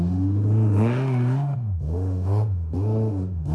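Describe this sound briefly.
Daihatsu Feroza 4x4's four-cylinder petrol engine revving up and down again and again under load as it climbs and crawls over steep dirt mounds.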